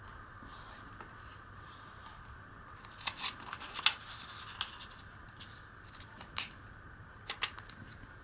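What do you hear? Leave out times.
Origami paper handled and folded by hand.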